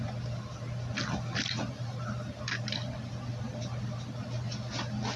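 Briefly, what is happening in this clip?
Fidget toys being handled and set down on a paper plate: a few soft rustles and clicks.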